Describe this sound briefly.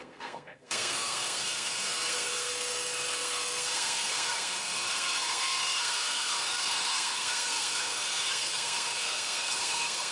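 Bosch GTS 10 XC table saw running steadily while it rips a 40 mm thick plank lengthwise.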